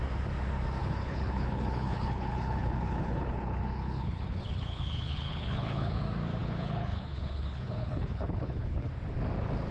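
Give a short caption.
Go-kart driven hard around an indoor track, heard from the seat: a steady rumble under a motor note that rises and falls with speed.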